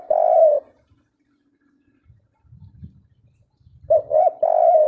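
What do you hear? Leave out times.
Spotted dove cooing.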